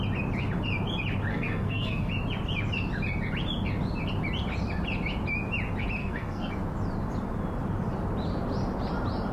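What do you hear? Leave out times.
Wild songbirds chirping and singing over a steady background hiss.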